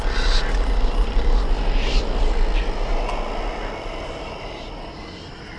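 Deep, steady rumbling drone, loud at first, with a few brief higher swishes over it, then fading away from about three and a half seconds in.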